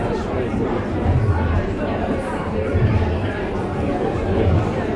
neoscenes: before the Aladdin performance
Brunswick, New Zealand, 2 December 2010, 18:41